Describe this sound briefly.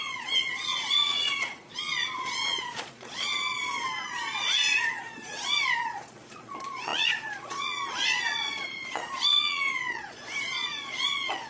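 A litter of young kittens meowing constantly, many high-pitched calls overlapping, each rising briefly and falling away in pitch.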